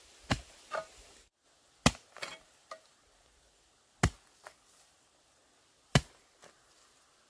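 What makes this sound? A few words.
chopping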